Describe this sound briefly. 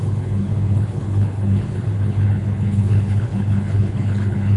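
A steady low machine hum with a deep pitched drone that swells and fades slightly, like a motor running.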